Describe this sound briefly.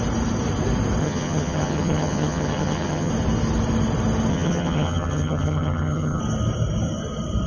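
Steady high-pitched drone of insects in the forest, over a constant low rumble of expressway traffic.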